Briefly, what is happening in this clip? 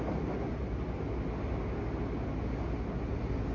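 Steady in-car running noise of a Yokohama Municipal Subway 3000R (Mitsubishi IGBT-VVVF) train travelling through a tunnel between stations: an even rumble of wheels on rail and traction gear.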